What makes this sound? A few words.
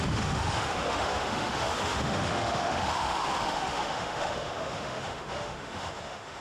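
wind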